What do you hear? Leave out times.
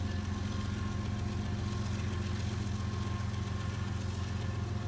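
Freight locomotives led by a GE ES44AC diesel-electric pass close by, their diesel engines running with a steady deep drone and a couple of steady whining tones that come and go above it.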